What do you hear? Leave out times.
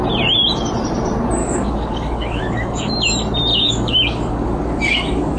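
Small forest birds calling, a black-capped chickadee among them: many short, high chirps and quick falling whistles from several birds, over a steady low background noise.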